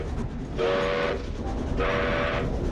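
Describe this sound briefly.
Steam locomotive chime whistle sounding four blasts, each a chord of several notes at once.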